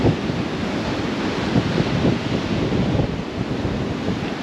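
Ocean surf rushing in big waves, with wind buffeting the microphone in uneven gusts.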